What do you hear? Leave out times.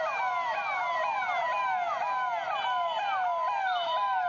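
Police sirens sounding together.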